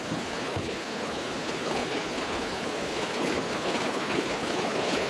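Rushing water of a small waterfall cascading down a stone channel, a steady roar that grows gradually louder. A few knocks near the start are footsteps on wooden steps.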